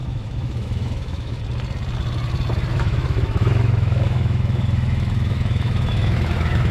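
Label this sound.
ATV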